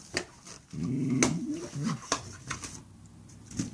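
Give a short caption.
A dog playing with an inflated latex balloon, bumping and nosing it across the floor: many irregular sharp taps and squeaks of the balloon's rubber.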